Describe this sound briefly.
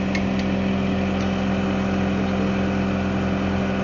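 A large boat forklift's engine running steadily.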